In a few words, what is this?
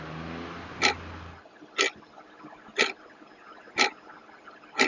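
clock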